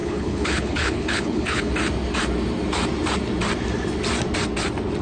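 Aerosol can of duck fat cooking spray hissing in many short bursts, about two or three a second, as it lays a light coat on a whole chicken.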